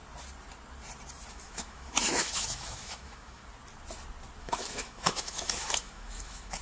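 Hands opening a small cardboard box and handling the folded paper manual inside: a burst of cardboard scraping and rustling about two seconds in, then more paper rustles and light taps a few seconds later.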